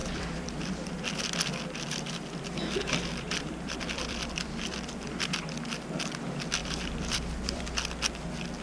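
Moyu Weishi 6x6 speedcube being turned fast by hand, its plastic layers clicking and clacking in quick, irregular bursts. A steady low hum runs underneath.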